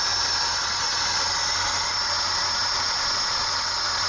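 VAZ 2104's carburetted four-cylinder engine idling steadily, heard close up at the open bonnet, running on a rich idle mixture.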